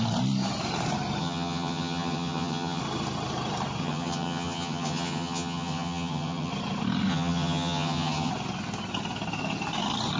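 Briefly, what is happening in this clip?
Nissan Big M pickup on large mud tyres crawling through thick brush: its engine runs steadily with several short bursts of revving.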